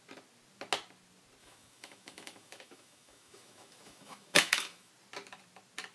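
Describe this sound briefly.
Scattered light clicks and taps of a small screwdriver working at a laptop screen's mounting bracket, at irregular spacing.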